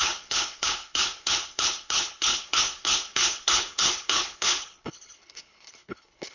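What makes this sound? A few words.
hammer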